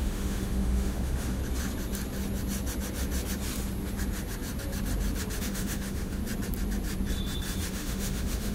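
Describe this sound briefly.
Wax crayon rubbing on paper in many short back-and-forth strokes as a circle is coloured in, faint, over a low steady hum.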